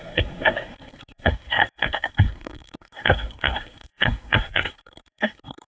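European starling's beak tapping and knocking as it pecks at and handles peanuts in a bird feeder tray: about a dozen sharp, irregular taps, some in quick pairs and runs.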